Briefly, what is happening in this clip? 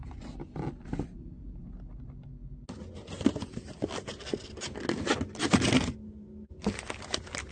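Shiny printed plastic wrapper of a blind-box eraser being torn open and crinkled by hand. It comes in several bouts of tearing and rustling.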